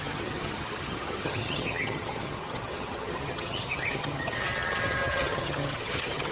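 A distant animal's long, low call, faint under outdoor ambience, with a couple of short high chirps. From about four and a half seconds in, sharp dry clicks and crackles grow louder toward the end.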